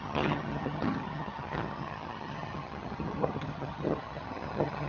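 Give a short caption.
Fireworks bursting from the Burj Khalifa in a dense, continuous barrage, a rumbling mass of rapid bangs and crackles.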